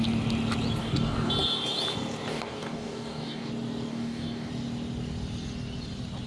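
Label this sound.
vehicle engine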